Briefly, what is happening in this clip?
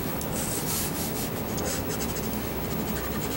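Grayscale felt-tip marker strokes rubbing across drawing paper, a few short faint scratches, over a steady low background hum.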